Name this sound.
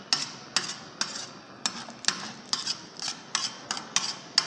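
spoon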